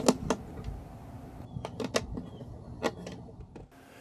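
Plastic latches on a polymer utility box being pressed shut: a quick cluster of sharp clicks in the first half-second, followed by a few fainter scattered clicks and knocks.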